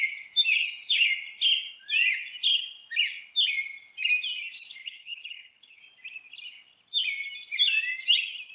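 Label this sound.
bird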